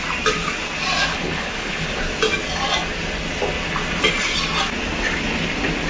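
Metal ladle scraping thick chilli crab sauce around a stainless steel wok and clinking against the wok and the steel pot of crabs, in irregular scrapes over a steady sizzling hiss from the hot pan; a sharper clink near the end.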